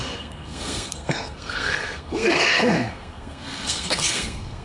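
A person sneezing about halfway through, among short bursts of voice.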